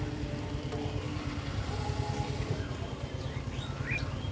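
Masala-coated snakehead fish pieces frying faintly on a flat iron tawa over a steady low rumble. About three seconds in, a bird gives several quick rising and falling chirps.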